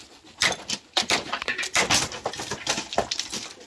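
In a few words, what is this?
wooden boards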